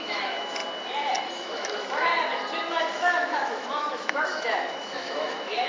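Background chatter of other diners in a restaurant dining room, quieter than a nearby voice, with a few light clicks near the end.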